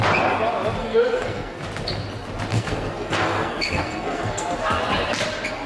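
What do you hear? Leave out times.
Several sharp hits of a football being kicked and bouncing on a sports-hall floor, echoing in the hall, among shouts and chatter from players and onlookers.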